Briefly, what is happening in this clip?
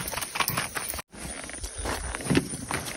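Hoofbeats of a molly mule walking on gravel: an irregular, continuous run of footfalls crunching on the stones.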